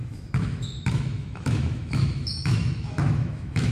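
Basketball dribbled hard on a hardwood gym floor, about two bounces a second, each bounce echoing around the hall. Brief high sneaker squeaks on the floor come in between the bounces.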